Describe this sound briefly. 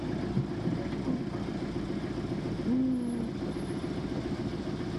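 Campervan engine running steadily as the van drives, heard from inside the cab as a constant low drone.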